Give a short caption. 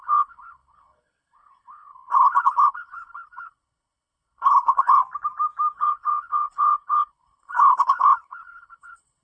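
Zebra dove (perkutut) cooing.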